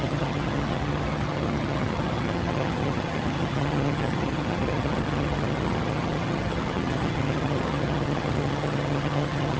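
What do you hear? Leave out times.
Trains standing in a station train shed: a steady low hum and rumble.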